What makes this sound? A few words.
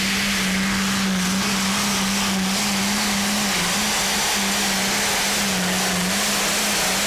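tractor engine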